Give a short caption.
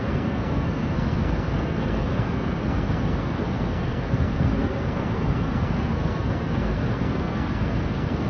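Steady urban road traffic noise.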